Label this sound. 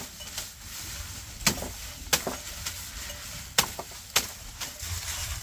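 knocks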